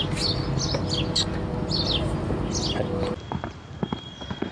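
Small birds chirping over and over above a low steady hum. About three seconds in, faint thuds of a race horse's hooves galloping on sandy ground take over.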